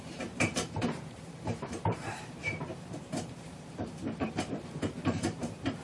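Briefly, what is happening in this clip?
Rapid, repeated rattling and clicking of a stuck stator cover on an LG washing machine's drive motor as it is wiggled back and forth by hand to work it off.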